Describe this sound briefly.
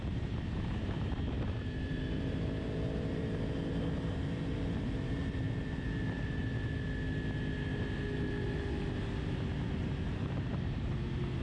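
2014 Yamaha R1's crossplane inline-four engine running at riding speed under steady wind rush on the microphone.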